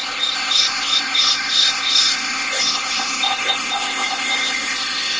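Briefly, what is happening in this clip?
Electric nail drill running steadily.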